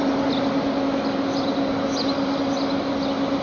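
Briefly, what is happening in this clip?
Railway-station ambience.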